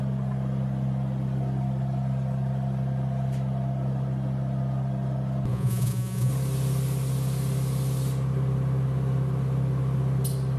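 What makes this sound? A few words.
spray gun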